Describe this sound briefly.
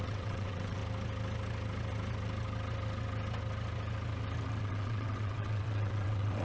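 1989 Case 580K backhoe's four-cylinder diesel engine idling steadily, with a few faint clicks over the engine note.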